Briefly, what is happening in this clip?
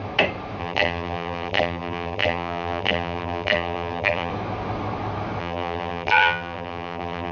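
Hand tool being worked on a bulldozer's carrier roller.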